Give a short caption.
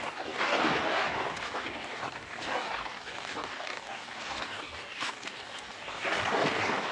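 Water and mud splashing in several loud surges as a mass of crocodiles thrash in a shallow muddy pool.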